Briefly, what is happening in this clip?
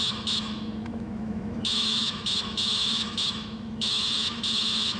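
Morse code tones over a ship's public-address loudspeaker, sending the Titanic's CQD distress call, her call sign and her position: a high beeping tone keyed on and off in long dashes and short dots, over a steady low hum.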